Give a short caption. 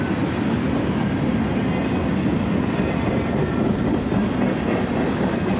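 Freight cars of a long train rolling past close by, the steel wheels clattering over the rail joints with some wheel squeal.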